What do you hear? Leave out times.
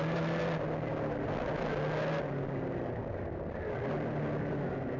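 Racing saloon car's engine heard from on board at race pace, its note climbing under acceleration and dropping back in steps for gear changes and braking into corners. Short bursts of rushing hiss come and go over the engine.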